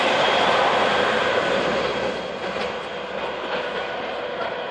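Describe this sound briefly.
Passenger coaches of a steam-hauled express running past at speed, wheels rattling over the rails.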